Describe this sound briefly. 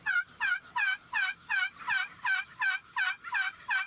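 Wild turkey yelping.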